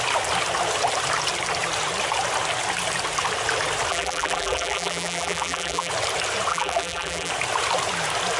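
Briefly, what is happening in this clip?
Steady sound of trickling, bubbling running water, like a small stream, holding even throughout.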